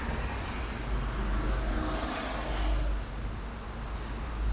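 City street traffic: cars driving past with a steady low rumble, one passing close about two seconds in, its tyre and engine noise swelling and fading.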